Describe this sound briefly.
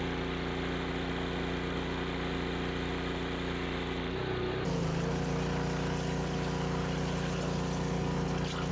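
Gas-engine pressure washer running with a steady hum, its high-pressure spray hissing as the wand blasts mud and water loose in a flooded hole.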